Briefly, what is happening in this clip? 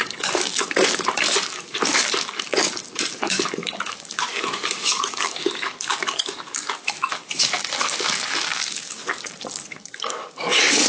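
Close-miked eating sounds of Jjapaghetti black bean noodles with kimchi: steady wet chewing with many small clicks.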